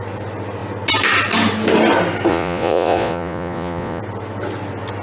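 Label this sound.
cooking pot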